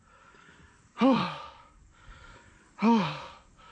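A man's voice letting out two long wordless 'oh' exclamations, each rising then falling in pitch, about two seconds apart.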